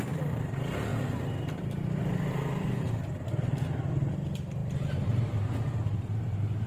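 A motor vehicle's engine running steadily, its low drone wavering slightly, with road noise.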